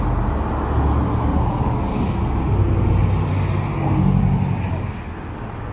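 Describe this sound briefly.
City buses and road traffic at a bus stop: engines running, with vehicles passing and pulling away.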